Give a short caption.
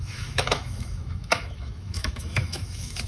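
A few light, separate clicks and taps of small craft supplies handled on a desk, such as a plastic die package and clear acrylic block, over a low steady hum.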